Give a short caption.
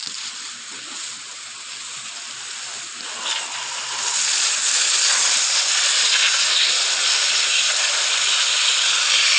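Garden hose spray nozzle hissing as water sprays onto plants.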